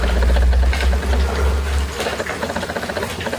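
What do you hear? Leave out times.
Steady fine rattling hiss from a camera lens's vibration-reduction (VR) stabilizer, picked up by the camera's own microphone.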